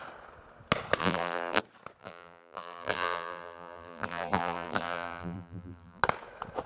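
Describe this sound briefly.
Shotgun fire from several guns at a driven shoot: dozens of sharp shots in quick, irregular succession, some close and loud, others fainter and farther off, each trailing a short echo.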